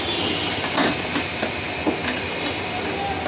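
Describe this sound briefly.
Sharp plastic clicks and knocks from handling and unclipping the inline filter cartridges of an RO water purifier, over a steady background hiss.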